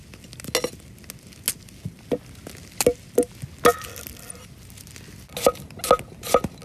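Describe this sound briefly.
A large knife cutting an onion on a wooden cutting board: about ten sharp knocks of the blade against the board, spaced unevenly.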